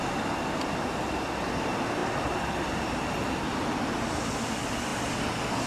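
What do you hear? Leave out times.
Tokyu Kodomonokuni Line Y000-series electric train pulling into the station. Its running noise grows steadily louder and brighter as it nears.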